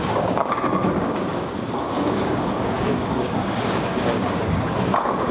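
Steady rumble of a busy bowling centre: bowling balls rolling down the wooden lanes and crashing into pins across many lanes.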